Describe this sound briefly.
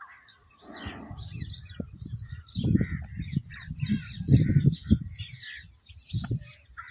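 Grey francolin (grey partridge) calling.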